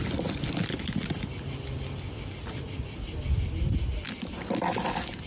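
Insects chirring in a steady, high-pitched chorus, with scattered faint clicks and one short, loud rustling noise about four and a half seconds in.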